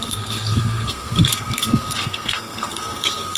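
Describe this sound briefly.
A cat eating dry kibble from a stainless steel bowl: irregular crunching and sharp clicks and clinks as the kibble and the cat knock against the metal.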